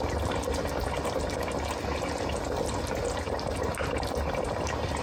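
A pot of hot coconut fish curry: a spoonful of tamarind pulp poured in from a plastic ladle at the start, then the liquid bubbling faintly with many small pops, over a low steady hum.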